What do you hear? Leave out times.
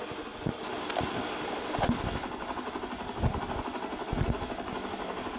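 3D-printed plastic pull-along toy helicopter rolling across a tile floor: a steady, rapid plastic rattle from its wheels and rotor mechanism, with a few sharper knocks along the way.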